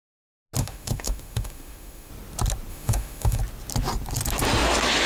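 Irregular light clicks and taps, a few every second, starting after a moment of dead silence; low background noise builds up near the end.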